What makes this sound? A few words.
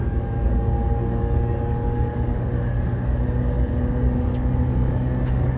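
electric train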